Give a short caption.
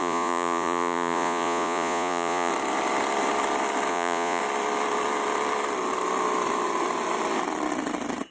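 Conley quarter-scale 50cc four-stroke V8 model engine, glow-plug fired on nitromethane fuel, running loud and fast. It is revved up and down several times.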